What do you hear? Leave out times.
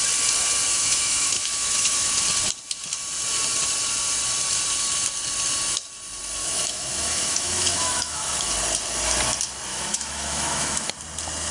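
Electric gear motors driving a homemade tracked chassis, running with a steady whirring hiss while its aluminium track links click over paving stones. The drive drops out briefly a few times.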